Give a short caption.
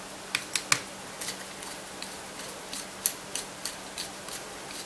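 A small screwdriver clicking and scraping against the slot-headed steel screws in the head of a Biax power scraper. Scattered sharp metallic ticks.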